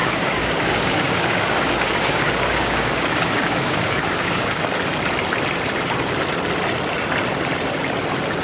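Fish pieces deep-frying in a large wok of hot oil: a steady, even sizzle of bubbling oil.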